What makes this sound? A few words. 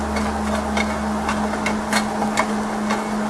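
frying pan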